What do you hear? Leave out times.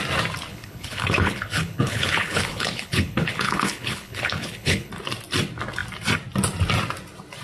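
Clear slime with makeup mixed in, squished and stretched by hand: dense sticky crackling and clicking in three spells with short quiet pauses between.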